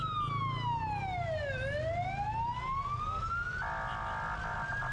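Emergency vehicle siren in a slow wail: the pitch glides down, climbs slowly back up, then starts to fall again near the end. A horn sounds for about a second past the middle, over the steady rumble of traffic.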